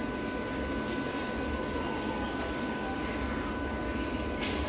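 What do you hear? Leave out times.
Steady hum of a Berlin U-Bahn train standing at an underground platform with its doors open, with two thin steady high tones over a low rumble.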